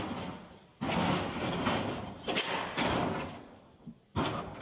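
Corrugated metal roll-up door being pulled down, rattling along its track in two long pulls, then its latch handle clanking with a few sharp clicks and two knocks near the end.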